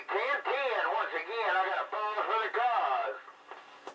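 A man talking over CB radio, heard through the radio's speaker with a thin, tinny sound. His talk stops a little after three seconds, leaving faint hiss.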